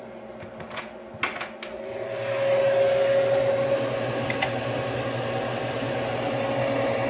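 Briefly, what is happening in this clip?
Incubator fan running with a steady hum and one constant mid-pitched tone.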